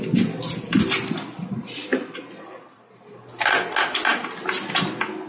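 Hands pressing and smoothing soft biscuit (cold porcelain) modelling clay onto a doll's head: soft rustles and small clicks of fingers and skin on the clay. There is a short dead-silent break around the middle.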